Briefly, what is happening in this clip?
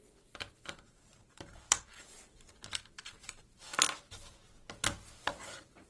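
LEGO plates being snapped together and pulled apart by hand.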